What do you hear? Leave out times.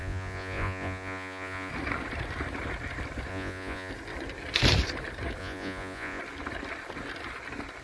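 Bicycle riding along a dirt singletrack: steady tyre and frame rattle over a low rumble.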